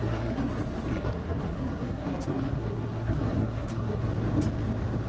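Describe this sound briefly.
Diesel railcar running along the line: a steady engine drone with scattered clicks.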